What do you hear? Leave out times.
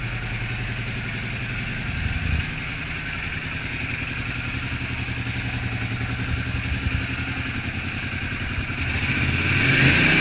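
Honda CX500's water-cooled V-twin idling steadily.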